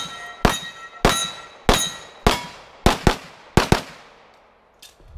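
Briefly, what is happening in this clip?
Open-division 9mm Major competition pistol (Blackdog Custom) fired rapidly in pairs and longer strings of shots, with steel targets ringing on some hits.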